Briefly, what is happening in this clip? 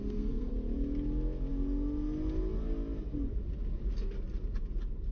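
Honda Accord's 3.5-litre J35 V6 accelerating hard through a custom exhaust with dual chambered mufflers.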